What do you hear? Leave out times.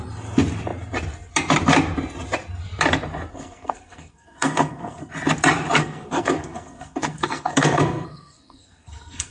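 A spanner or other hand tool and fingers working the nut on a car's petrol filter fitting while it is tightened.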